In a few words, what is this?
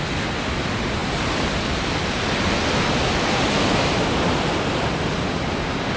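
waves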